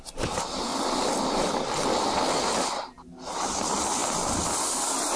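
Loud, steady rushing hiss, broken by a short drop a little past two and a half seconds in.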